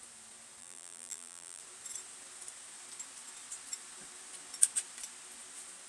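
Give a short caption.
Scattered light clicks and clinks of spoons, a fork and chopsticks against bowls and plates as two people eat.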